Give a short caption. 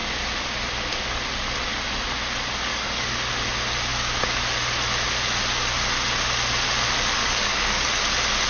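Steady sizzling of poke greens frying in bacon grease in a pan.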